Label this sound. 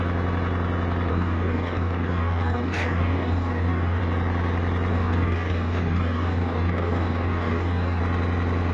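boat engine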